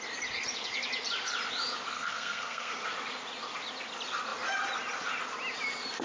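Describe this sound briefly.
Birds chirping and calling in short, varied phrases over faint outdoor ambience, with a few sharp taps now and then.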